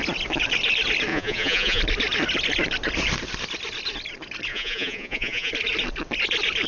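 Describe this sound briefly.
Black stork chicks calling rapidly and continuously on the nest, begging for food while the adult feeds them.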